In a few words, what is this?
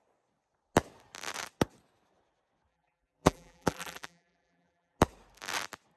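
firework cake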